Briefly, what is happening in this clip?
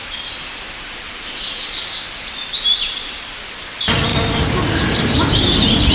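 Small songbirds chirping and twittering in quick, high notes.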